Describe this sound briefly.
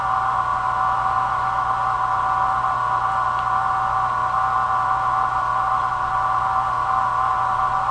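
Minimodem audio data signal sent by a Raspberry Pi 4: a steady, mid-pitched two-tone modem warble, frequency-shift keying that carries text characters as they are transmitted.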